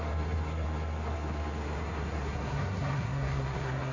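Freightliner semi tractor's diesel engine running at low revs with a steady low note as the truck rolls slowly.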